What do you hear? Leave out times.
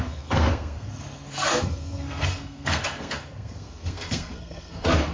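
Wooden kitchen cabinets knocking and thumping as they are handled and fitted.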